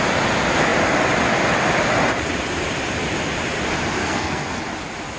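Mountain stream water rushing over rocks and boulders, a steady hiss that drops in level about two seconds in and fades a little further near the end.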